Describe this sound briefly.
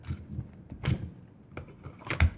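Hard plastic clicks and knocks from handling an airsoft G17 pistol in a polymer retention holster: a few sharp, separate clicks.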